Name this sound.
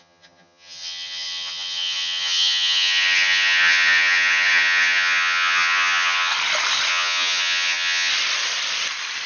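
frying food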